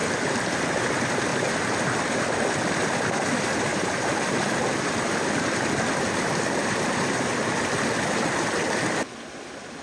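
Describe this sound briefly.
Shallow mountain stream running over rocks and a small cascade, loud and close.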